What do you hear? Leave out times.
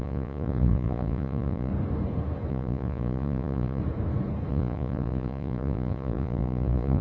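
Steady road and engine noise inside the cabin of a moving car, a deep, even rumble.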